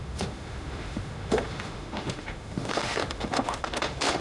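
Clothing rustling and shoes scuffing on pavement, with a sharp click about half a second in and a quick run of scuffs and clicks near the end.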